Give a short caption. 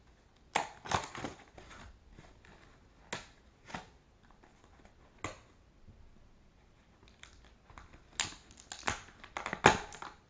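Action-figure packaging being torn and crinkled open by hand.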